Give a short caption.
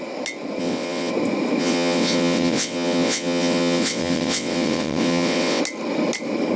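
Hand hammer forging hot steel on an anvil, blow after blow with a bright metallic ring.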